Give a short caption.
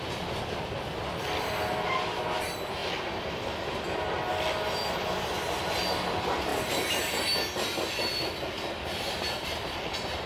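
Freight cars of a Norfolk Southern train, covered hoppers and boxcars, rolling past close by: a steady, loud rumble of steel wheels on rail with clickety-clack over the rail joints.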